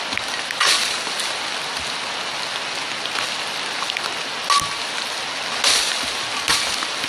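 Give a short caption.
A compact folding shovel's blade used as an axe, hacking into holly branches: about ten hard, irregularly spaced chops, with rustling of leaves between them. A steady hiss of rain runs underneath.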